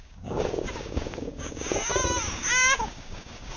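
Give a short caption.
Two long, wavering high-pitched wails.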